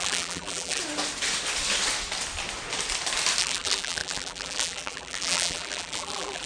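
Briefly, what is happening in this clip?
Steady close rustling and rubbing of soft fabric, a blanket and cloth being handled right by the microphone.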